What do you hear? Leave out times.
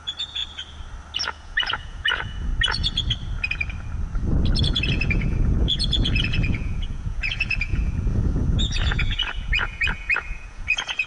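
Bald eagles calling: bouts of quick, high chattering notes, repeated several times.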